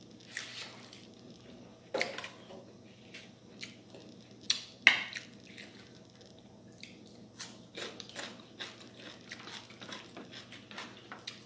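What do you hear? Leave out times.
Eating sounds: chewing, with irregular small clicks and taps throughout.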